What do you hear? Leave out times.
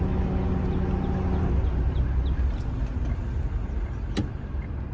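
Car cabin noise while driving slowly: a steady low rumble of the car and tyres.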